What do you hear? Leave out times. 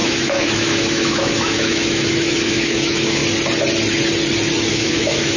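Bathwater splashing and lapping as an Asian small-clawed otter swims and plays in a tub, over a steady low hum, with a few short sharp splashes or knocks.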